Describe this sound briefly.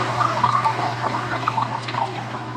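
Toilet flushed.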